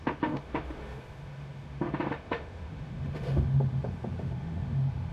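Handling noise from a handheld camera: a few soft clicks near the start, a brief rustle a couple of seconds in, then a faint low rumble.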